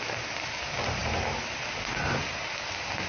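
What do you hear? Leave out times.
A stuffed paratha frying in ghee on a hot flat griddle (tawa): a steady sizzle with a few sharp pops.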